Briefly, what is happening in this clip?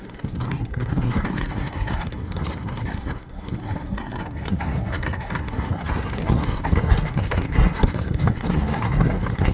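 Mountain bike descending a dry dirt trail at speed: tyres rolling over loose dirt with a constant rattle of small knocks from the bike over bumps, and wind buffeting the microphone.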